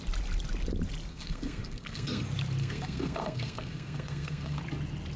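Water from a garden hose pouring and trickling over raw mutton pieces in a steel bowl as they are rinsed by hand, with a few sharp knocks and clinks against the metal.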